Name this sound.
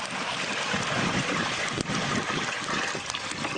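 water pouring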